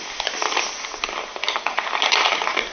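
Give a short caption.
Handling noise.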